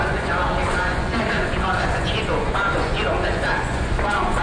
Xizhi, New Taipei City - Into the platform
Railway platforms, Train broadcasting, Sony PCM D50 + Soundman OKM II
台北市 (Taipei City), 中華民國, 29 June 2012, 19:15